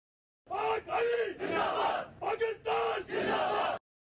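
A group of uniformed men shouting a slogan in unison, about six loud shouts in quick succession starting just under a second in.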